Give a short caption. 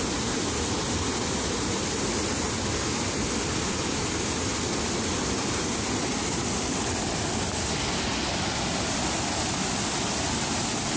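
River rapids: water rushing and tumbling over rocks in a steady, unbroken rush.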